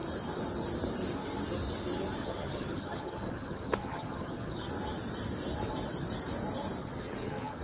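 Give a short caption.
A chorus of insects calling in the forest.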